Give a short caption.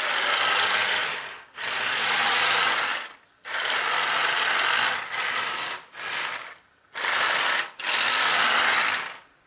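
Motors and gearboxes of a remote-control tracked vehicle whirring while its segmented tracks clatter.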